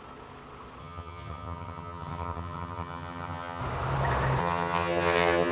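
Two-car Minuetto diesel multiple unit approaching and passing a level crossing: the low diesel engine note grows steadily louder from about one and a half seconds in, and the rush of wheels on rail is loudest over the last two seconds.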